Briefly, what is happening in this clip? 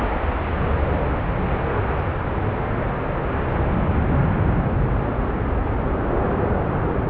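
Jet airliner engine noise, a steady loud rushing roar that swells a little now and then, with wind buffeting the microphone.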